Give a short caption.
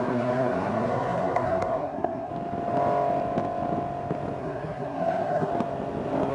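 Exhaust note of a 1998 Acura NSX-T's 3.2-litre V6 through a GT Lightweight aftermarket exhaust, heard close to the tailpipes while driving at highway speed. The note is a steady drone that changes pitch several times.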